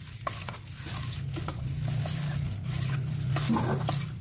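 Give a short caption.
Utensil stirring a thin flour-and-coconut-milk batter in a bowl, with irregular light clicks and scrapes against the bowl as the seasoning and pepper are mixed in.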